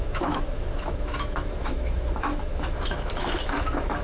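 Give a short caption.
Handling noise of a cable being fed through a trolling motor's coiled power cord: light, irregular clicks, taps and rattles of cord against the plastic motor housing.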